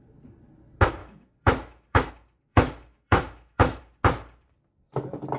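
Hammer striking to set rivets in a leather sheath strap: seven sharp blows about two a second, beginning a little over half a second in.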